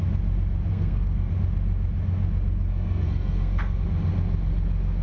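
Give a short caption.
Twin Cummins QSC 600 hp marine diesels driving Hamilton waterjets, running under way with a loud, steady low drone.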